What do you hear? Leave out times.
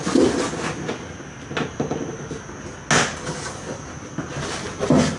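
Packing tape on a cardboard box being cut and torn open.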